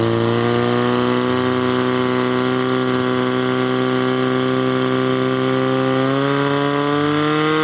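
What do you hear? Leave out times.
Portable fire pump engine running hard under load, pumping water through the hoses to the nozzles.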